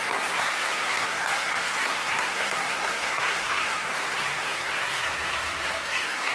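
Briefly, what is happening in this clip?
Brief silence.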